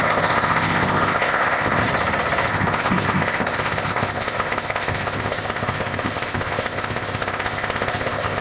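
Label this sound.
tractor engine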